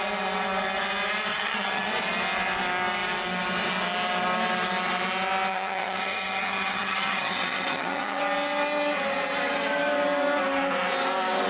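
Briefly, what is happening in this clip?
A pack of racing pocket bikes, their small two-stroke engines buzzing at high revs with several engines overlapping, each rising and falling in pitch as the riders open and close the throttle through the corners.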